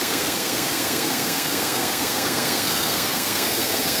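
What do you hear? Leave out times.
A river in full flood rushing past, a steady roar of turbulent brown floodwater overtopping its banks.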